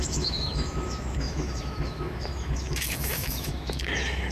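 Small birds chirping and calling, short quick notes over a low steady rumble, with a short hiss a little after two and a half seconds in.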